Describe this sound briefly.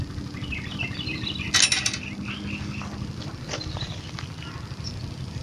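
Outdoor ambience of birds chirping, with a few brief clicks and rustles.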